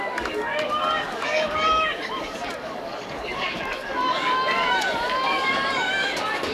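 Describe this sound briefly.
Field hockey players and spectators calling and shouting over one another, many voices at once with no words clear.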